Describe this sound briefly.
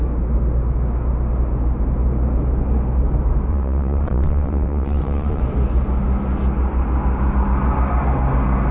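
Steady engine and tyre-on-road noise inside a moving car's cabin, picked up by a dashboard camera.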